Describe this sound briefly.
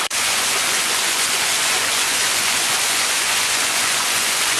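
Steady rushing of a waterfall: a constant hiss of falling water.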